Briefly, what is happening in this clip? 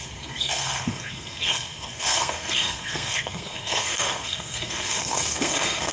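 Sand and gravel being scraped and dug by hand, an irregular gritty crunching and rustling with a few sharp knocks of stone or tool.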